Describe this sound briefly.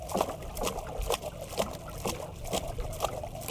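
Water sloshing and slapping against the hull of a small wooden outrigger boat (banka).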